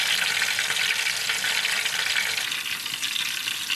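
Battered apple rings deep-frying in hot peanut oil in a steel pot: a steady, dense sizzle and crackle of the oil, easing slightly in the last second or so.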